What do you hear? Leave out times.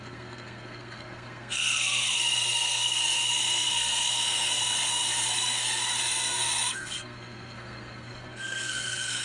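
Logan 10-inch metal lathe cutting grooves in a spinning brass part.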